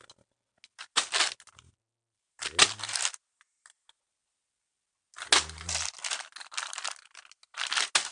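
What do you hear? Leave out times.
Sealed plastic bags of small plastic game pieces crinkling as they are handled and turned over.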